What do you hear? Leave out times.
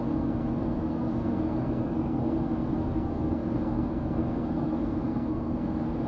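Boeing 737-800's CFM56-7B turbofan engines at climb power, heard inside the cabin from a window seat: a steady drone with a strong low hum, unchanging throughout.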